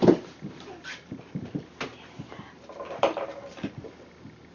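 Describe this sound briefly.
A person chewing a pickle dipped in peanut butter.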